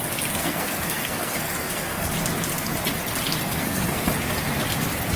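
Rain falling steadily outside, a continuous hiss with the quick ticking patter of individual drops on surfaces.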